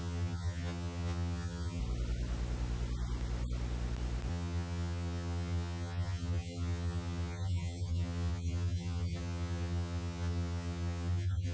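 Steady hiss with a low electrical hum, the noise floor of the recording, with a few faint clicks.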